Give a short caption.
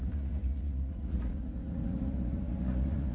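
City bus engine heard from inside the bus: a steady low idle.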